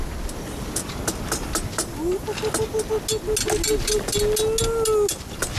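Wooden practice swords clacking together in quick, irregular strikes. Partway through, a voice calls out over them, first in a quick pulsing run and then in one held note.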